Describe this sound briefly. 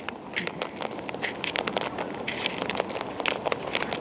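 Sulphur-crested cockatoos cracking and crunching seed with their beaks, a dense run of small cracks and clicks over a low rustling hiss.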